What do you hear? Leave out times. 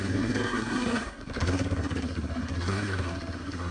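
Yamaha Ténéré 700's parallel-twin engine running under way.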